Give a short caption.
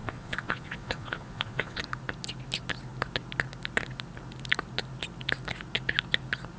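Close-miked ASMR mouth sounds: quick, wet tongue clicks and lip pops ("tk tk", "pk pk") made right into a small clip-on microphone cupped against the mouth.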